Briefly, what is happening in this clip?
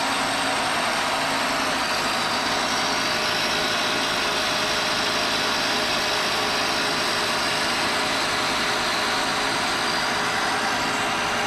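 Kearney & Trecker knee mill face-milling a cast iron straight edge: steady cutting noise from the face mill taking a pass across the casting, with the machine's spindle and table feed running.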